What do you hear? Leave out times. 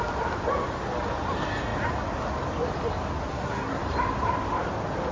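Outdoor ambience: a steady low rumble, with several faint, short animal calls in the distance.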